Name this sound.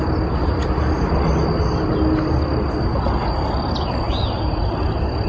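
beagle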